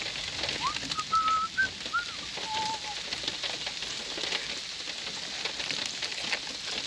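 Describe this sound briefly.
Steady rain falling.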